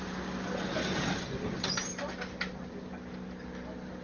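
Subway car's steady electrical hum while stopped at a station, with a quick cluster of knocks and clatters about two seconds in, fitting the car's sliding doors closing.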